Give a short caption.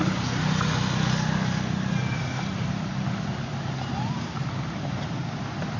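Steady low hum of a motor vehicle's engine running, with a few faint short chirps over it.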